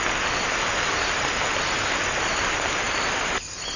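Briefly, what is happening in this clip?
Small wild birds singing in short phrases of quick repeated high notes over a steady hiss, heard through a trail camera's microphone.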